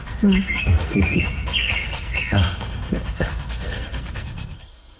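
A dog panting, a run of short breaths with a few brief high chirps over them, fading out near the end.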